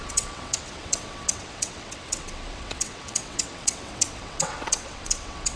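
A finch giving short, sharp, high-pitched alarm chips in a steady series, about three a second: scolding an intruder near its nest.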